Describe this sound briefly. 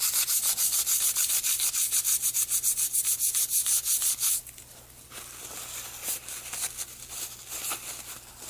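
A toothbrush scrubbing carbon and lead fouling off a small metal suppressor part in quick, even back-and-forth strokes.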